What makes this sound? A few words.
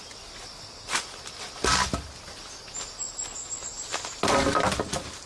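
machete chopping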